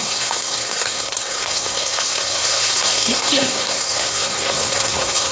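Green chillies and chopped aromatics frying in hot oil in a pan: a steady sizzle with many sharp crackles and pops throughout.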